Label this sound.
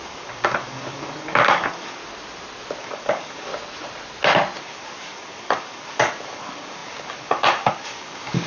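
screwdriver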